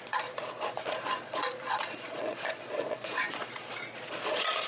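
Stainless steel canteen cup being handled and slid into a fabric pouch on a backpack: scattered light metallic clinks and scrapes with fabric rustling, and a louder rustling scrape near the end.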